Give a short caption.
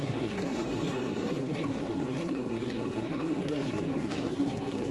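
Roots-blown EMD 567-series two-stroke diesel locomotive engine running steadily as the locomotive travels, heard from on top of the locomotive.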